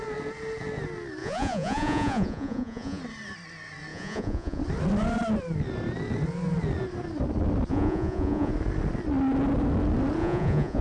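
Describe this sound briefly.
Multirotor drone motors and DAL 6045 tri-blade propellers whining, the pitch rising and falling constantly with throttle as it weaves between trees.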